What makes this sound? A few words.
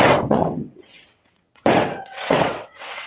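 firecrackers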